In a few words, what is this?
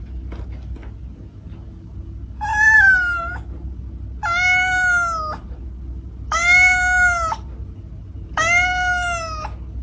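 cat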